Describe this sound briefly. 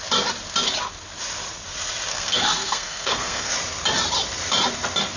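Water spinach sizzling as it is stir-fried in a black steel wok, with a metal wok spatula repeatedly scraping and clinking against the wok as the greens are tossed.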